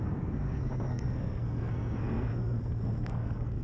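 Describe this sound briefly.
Snowmobile engine running steadily at an even pitch while the sled travels through deep powder snow.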